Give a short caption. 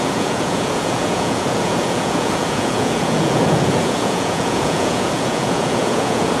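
Steady rumble and hiss inside a moving GO Transit bilevel passenger coach: wheels rolling on the rails.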